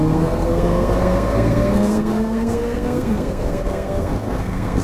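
Motorcycle engine under way, pulling through a gear with its pitch rising slowly for about three seconds, then dipping briefly at an upshift and running on steadily.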